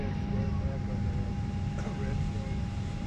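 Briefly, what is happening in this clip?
Steady low rumble of an airliner cabin, with a thin steady whine over it and indistinct chatter of passengers.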